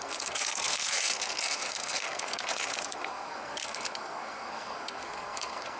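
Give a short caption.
Aluminium foil crinkling as a packet of pastries is unwrapped by hand, in irregular short bursts.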